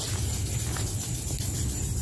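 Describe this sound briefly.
Steady outdoor ambience of an insect chorus, a fine rapid high hiss, over a constant low rumble.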